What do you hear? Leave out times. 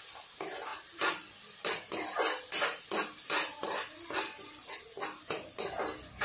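A spatula scraping and knocking against a metal kadai as a tomato and onion masala is stirred and fried in oil, with a faint sizzle underneath.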